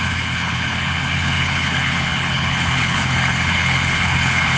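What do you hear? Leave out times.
John Deere 8320RT tracked tractor's 9-litre six-cylinder PowerTech diesel running steadily under load while pulling a plough through the field.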